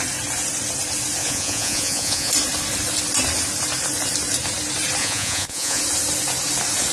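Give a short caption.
Poori deep-frying in hot oil in a steel kadhai, a steady sizzle, with scattered sharp clicks and taps of a metal skimmer against the pan as the poori is pressed and turned.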